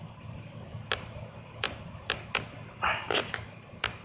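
A series of about six short, sharp clicks at uneven intervals, with a brief soft rustle-like noise just before the last two.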